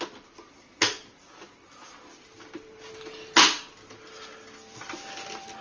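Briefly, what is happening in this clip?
Handling noise: irregular sharp clicks and knocks of hard plastic and a screwdriver being handled.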